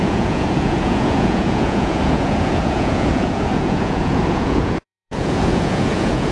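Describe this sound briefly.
Steady rushing of Burney Falls, a tall waterfall pouring into its plunge pool.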